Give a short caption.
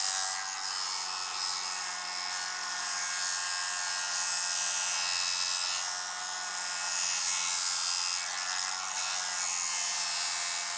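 Jool Tool sharpening system's spinning abrasive disc grinding a tool's edge: a steady motor whine under a hissing scrape of abrasion.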